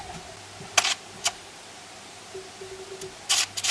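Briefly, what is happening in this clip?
Stick (arc) welder tack-welding steel square tubing: a few short bursts of arc noise.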